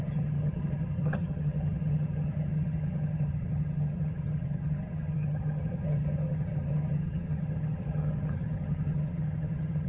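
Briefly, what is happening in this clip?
Motorcycle engines idling in stopped traffic: a steady low engine drone with a couple of faint clicks.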